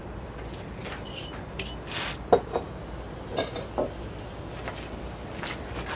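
Bisque-fired pottery clinking and knocking as pieces are handled and set down: a few short, sharp knocks, the loudest about two and a half seconds in, with a cluster of lighter ones around four seconds.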